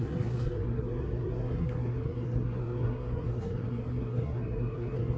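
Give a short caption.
Steady low mechanical hum with a thin, higher steady tone over it, unchanging throughout.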